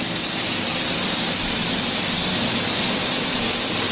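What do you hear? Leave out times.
Graco HVLP 9.5 turbine spray gun atomising paint.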